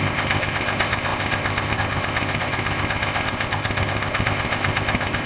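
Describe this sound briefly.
Single-cylinder diesel engine of a two-wheel hand tractor idling steadily with an even, unbroken beat while the machine stands stuck.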